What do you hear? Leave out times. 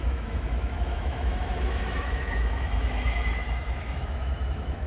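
ÖBB class 4746 (Siemens Desiro ML Cityjet) electric multiple unit pulling away, with a loud low transformer hum under steady whining tones from the traction equipment and running noise from the wheels.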